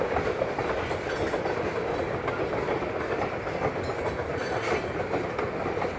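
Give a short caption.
Covered hopper cars of a freight train rolling across a wooden trestle bridge.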